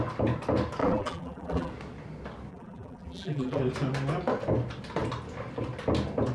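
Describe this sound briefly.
Wooden stick stirring thickening cleaning gel in a plastic bucket.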